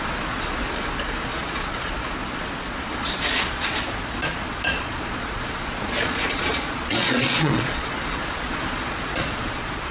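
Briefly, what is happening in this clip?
Scattered light clicks and scrapes of painting tools working oil paint on the palette and canvas.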